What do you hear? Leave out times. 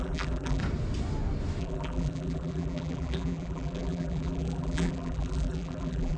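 Light-duty power drill running in three bursts, most likely driving screws to fix legs to the wooden platform.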